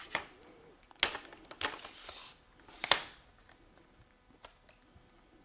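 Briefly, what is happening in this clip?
Aluminium tripod legs being extended by hand: the leg sections slide out with a short rubbing hiss, and the flip-lock leg clamps snap shut with several sharp clicks.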